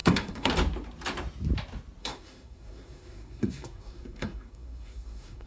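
An interior door being opened by its knob, with a run of clicks and knocks, then a wall light switch flicked about three and a half seconds in.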